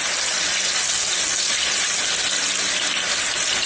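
Tortilla chips deep-frying in shallow oil in a pan, a steady sizzle with scattered small crackles.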